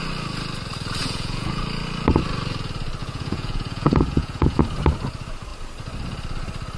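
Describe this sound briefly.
TVS Apache RTR 200 4V's single-cylinder engine running steadily at low revs while the bike is ridden over a rough dirt trail. Sharp knocks and rattles come from the bike jolting over bumps.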